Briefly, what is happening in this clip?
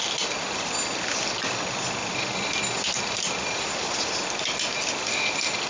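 Hard plastic parts of a 1/60 scale Gundam Exia model kit being handled and pressed together: irregular sharp clicks and snaps, some in quick clusters, over a steady background hiss.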